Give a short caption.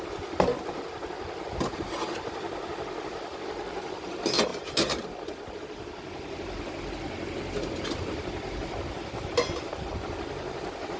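Handling noises.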